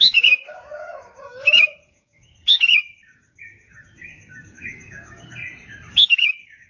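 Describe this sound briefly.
Sooty-headed bulbul (kutilang) calls.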